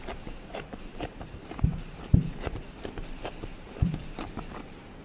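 Hands pressing and folding soft, sticky youtiao dough in a glass bowl: irregular soft thuds and faint sticky clicks, with a few louder thumps about two and four seconds in.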